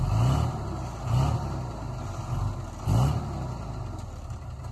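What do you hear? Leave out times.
Diesel engine of heavy earth-moving machinery working, revving up and easing off again and again.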